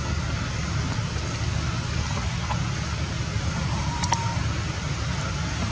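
Steady low outdoor rumble, like wind on the microphone or distant traffic. It drops out completely for about half a second near the start, and a faint click comes about four seconds in.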